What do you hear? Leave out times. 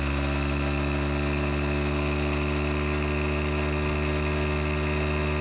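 Fichtel & Sachs ST-204 two-stroke engine driving a generator, running steadily at constant speed.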